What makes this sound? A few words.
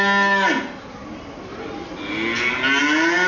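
cow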